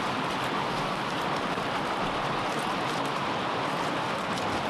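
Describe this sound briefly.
Steady rush of a river running over rocky rapids, with small light clicks over it.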